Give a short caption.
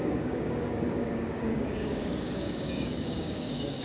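Slovenske železnice Stadler FLIRT multiple unit running past the platform. Its rumble builds, and a motor whine falls steadily in pitch as the train slows.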